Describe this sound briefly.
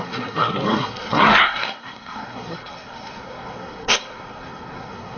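Giant Schnauzer puppies growling and barking while play-fighting.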